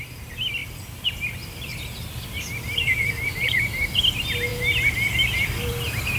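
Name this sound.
birds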